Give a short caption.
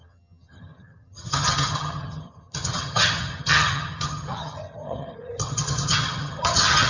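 Paintball markers firing in irregular volleys of sharp cracks, each echoing briefly in a large indoor hall, with paintballs smacking nearby cover.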